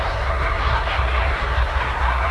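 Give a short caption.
Soviet-built 2M62U diesel locomotive hauling a freight train of hopper wagons, its two-stroke diesel engine running with a strong low drone over the rolling noise of the train.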